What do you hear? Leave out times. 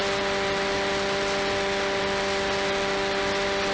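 RCTimer 5010 630KV brushless motor on a 4S LiPo turning the propeller of an FPV delta wing in flight: a steady whine with several overtones over a constant rush of airflow.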